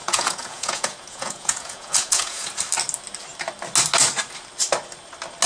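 Irregular sharp plastic clicks and snaps as a screwdriver pries the keyboard out of a Samsung R580 laptop, releasing its retaining clips, with the keys clicking under the hand holding it down. The loudest snaps come about two and four seconds in and again near the end, as the keyboard comes free.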